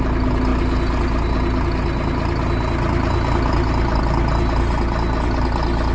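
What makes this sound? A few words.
truck engine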